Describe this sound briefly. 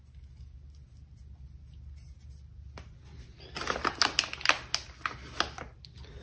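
Containers being handled on a wooden table.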